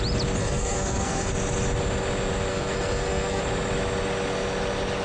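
Engine of a truck-mounted aerial work platform running steadily at idle, with a steady hum from the hydraulics as the boom is slowly lowered.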